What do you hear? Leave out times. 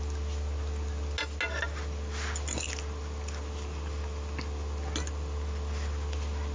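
A metal fork clinks against a ceramic noodle bowl a few times while noodles are being eaten.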